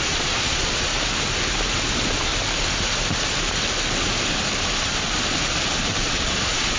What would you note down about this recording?
The Damned's Condoms/ in memory of Our glorious Heroes.